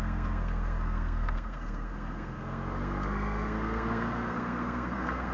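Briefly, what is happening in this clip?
Stock exhaust of a Hyundai i20 Elite with the 1.2-litre four-cylinder petrol engine, heard right at the tailpipe while the car drives.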